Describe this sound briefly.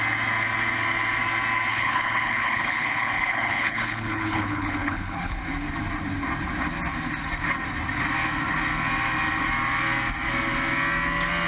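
Mazda RX-7 IT7 race car's 12A rotary engine running hard at high revs.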